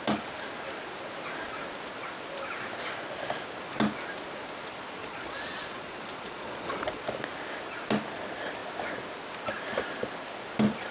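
Small brass combination padlock being decoded by hand: four sharp metallic clicks a few seconds apart, with fainter ticks between them, as the dials are turned and the shackle is tensioned and released to feel for the binding dial.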